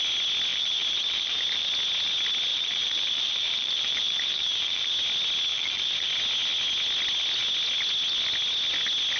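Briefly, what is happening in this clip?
A loud, steady high-pitched hiss that runs without a break.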